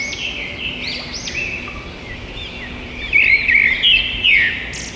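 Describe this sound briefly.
Small birds chirping in repeated bursts of quick, high calls, with a faint steady hum underneath.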